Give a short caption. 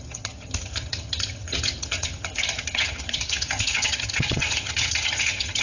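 Mustard seeds spluttering in hot sesame oil in a stainless steel kadai.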